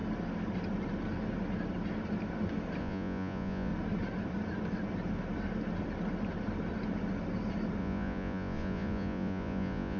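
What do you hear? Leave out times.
A steady, loud mechanical drone with a strong low hum that never changes, and a few faint clicks over it.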